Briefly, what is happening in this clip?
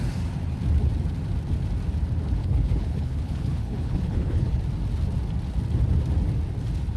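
Road noise inside a moving car on a rain-soaked road: a steady low rumble of tyres and engine, with a few faint, brief swishes.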